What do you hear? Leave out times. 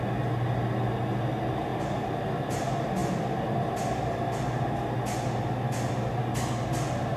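Large hydraulic freight elevator travelling, heard from inside the car: a steady hum from its hydraulic power unit.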